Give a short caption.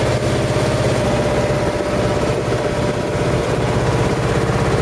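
Boat engine running steadily at a constant speed, an even drone with a steady hum.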